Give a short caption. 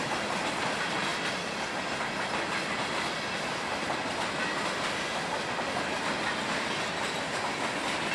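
Freight train of covered and open hopper cars rolling past at speed: a steady wheels-on-rails noise that holds without letup.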